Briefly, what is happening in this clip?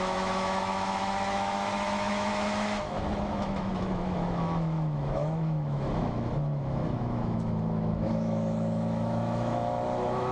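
Turbocharged Subaru STi race car's flat-four engine, heard from inside the cabin, pulling hard at high revs on track.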